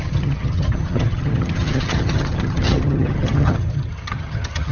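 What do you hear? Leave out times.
Wind rushing over the microphone of a camera mounted on a mountain bike riding a rough dirt trail, with continual rattles and knocks from the bike and tyres.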